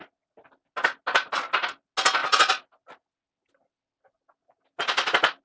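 Rapid rattling clatter as the steel wagon-tongue frame and heavy oak tongue are shifted and fitted together, in three bursts: two close together near the start and a shorter one about five seconds in.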